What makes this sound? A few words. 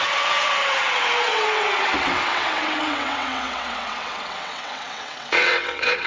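angle grinder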